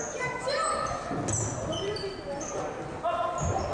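Basketball game on a gym's hardwood court: the ball bounces with low thumps about one and a half seconds in and again near the end, amid short high sneaker squeaks and voices echoing in the large hall.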